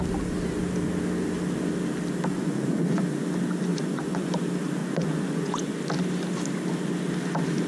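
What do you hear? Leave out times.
Scattered small clicks and knocks from a spinning rod and reel being jerked and handled in a plastic sit-on-top kayak.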